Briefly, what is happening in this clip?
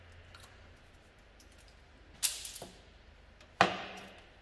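A few separate knocks and clatters of tools and parts being handled during hands-on tractor repair work, over a steady low hum.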